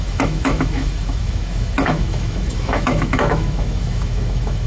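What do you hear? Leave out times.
About half a dozen sharp metallic clinks and knocks, spaced unevenly, from hand work on a truck engine's coolant filter, over a steady low hum.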